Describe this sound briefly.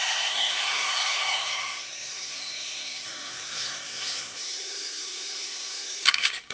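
Cordless drill drilling into plywood in several short runs, its motor whine sliding down in pitch each time the trigger is eased off.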